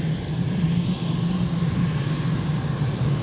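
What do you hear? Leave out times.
Turbofan jet engines of an EC-37B Compass Call (a Gulfstream G550 airframe) running at taxi power.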